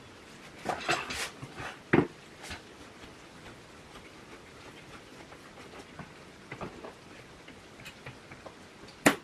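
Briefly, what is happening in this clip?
Grooming sounds: a metal comb and the groomer's hands working through a West Highland White Terrier's coat on a grooming table, as a faint, rapid patter. Several sharp clicks and knocks stand out.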